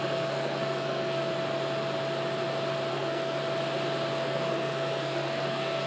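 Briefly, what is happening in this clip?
Crane truck's engine running steadily with its hydraulic pump, a constant droning hum under a steady high whine.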